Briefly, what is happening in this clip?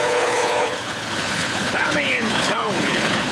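Florida East Coast Railway freight train led by two GE ES44C4 diesel locomotives, approaching and passing close by: the engines' low drone grows steadily louder as they work under power, the air horn sounds repeated blasts for the grade crossing, and after the locomotives go by, the freight cars roll past with continuous wheel clatter.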